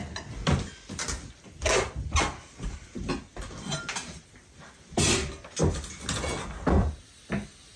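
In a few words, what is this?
water, dishes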